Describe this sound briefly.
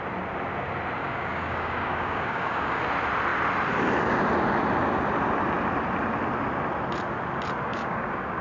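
A car passing on the road.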